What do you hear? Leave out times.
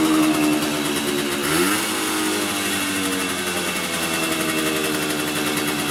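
1965 Flandria Concorde 5 hp motorcycle engine being started.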